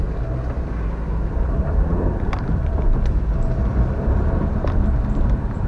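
A car's engine and road noise heard from inside the cabin as it pulls away from a stop and turns, a low rumble that comes in suddenly and slowly grows louder, with a few faint light clicks.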